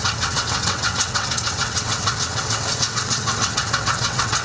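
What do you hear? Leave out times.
Wood chipper running under load as branches are fed in, its engine note under a fast, continuous chopping clatter.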